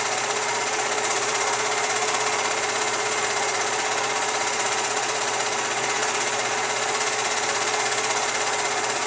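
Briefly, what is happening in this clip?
Film projector running steadily in a small room: an even mechanical whir with a constant hum, unchanged throughout.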